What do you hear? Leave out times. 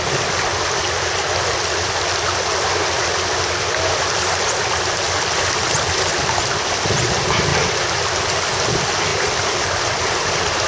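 Shallow river water rushing steadily over a riffle.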